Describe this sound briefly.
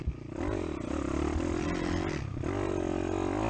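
Pitbike's small single-cylinder four-stroke engine heard from on the bike, revving up and falling back as the throttle is opened and shut over rough dirt.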